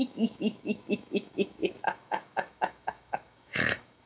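A woman laughing: a run of about a dozen short "ha" pulses, about four a second, fading and turning breathier, followed by one short breathy burst near the end.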